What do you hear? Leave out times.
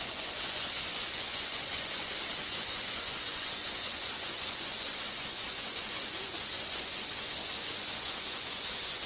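Lego Technic electric motors and plastic gearing running steadily, a continuous whirring hiss, as the mechanism tilts and turns the model car on its platform.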